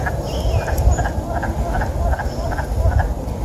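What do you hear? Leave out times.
A chorus of frogs calling from a wetland pond.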